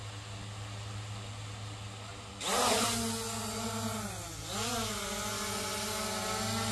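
SJRC F11 4K Pro quadcopter's brushless motors and propellers humming steadily at idle on the ground. About two and a half seconds in they spin up sharply and louder as the drone lifts off, then the whine dips once and settles into a steady hover.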